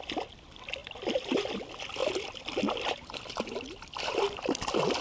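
Water sloshing and gurgling around wading legs as the feet shift in a shallow river, in irregular splashes over the steady rush of the current.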